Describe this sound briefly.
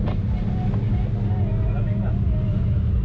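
Motorboat engine running steadily, a low continuous rumble heard from inside the boat's cabin.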